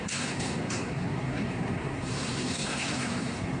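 Hands handling a wooden block and the paper backing of an adhesive tape pad. There is a sharp tap about a third of a second in, a few light ticks, then a brief papery rustle near three seconds.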